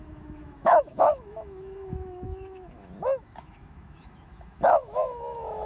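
A dog barking sharply twice about a second in and twice near the end, with long drawn-out howling tones between, then a wavering howl that drops in pitch as it trails off; the dog is reacting to a civil-defence siren test.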